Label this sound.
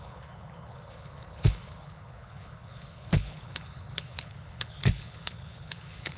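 tree stump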